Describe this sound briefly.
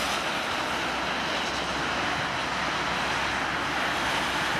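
Airbus A321-111 jet airliner with CFM56-5B engines landing on a wet runway: a steady rushing jet noise that holds at much the same level throughout.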